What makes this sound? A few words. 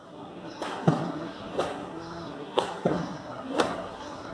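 impacts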